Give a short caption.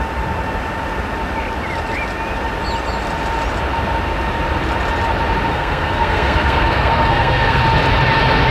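Boeing 777F's twin GE90 turbofans at takeoff thrust during the takeoff roll and climb-out: a steady engine rumble with a high fan whine that slowly falls in pitch.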